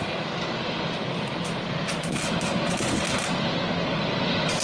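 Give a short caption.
Jet engine noise of an Airbus A330 climbing out at takeoff power.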